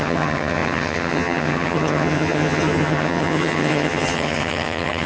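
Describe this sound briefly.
A low, steady engine drone under wind noise on the microphone, with faint voices in the background.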